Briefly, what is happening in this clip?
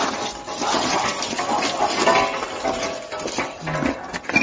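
Metal wire dog crate rattling and clinking as it is carried, with puppies inside giving short whimpers.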